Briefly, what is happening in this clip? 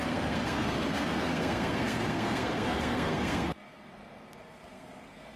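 Freight train passing close by: several ÖBB electric locomotives.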